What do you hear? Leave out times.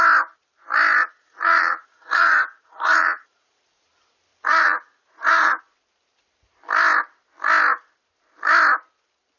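Large-billed crow calling.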